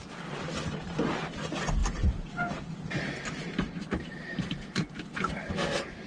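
Hand tool working the SMG gearbox drain plug tight, with scattered faint metallic clicks and taps at irregular intervals.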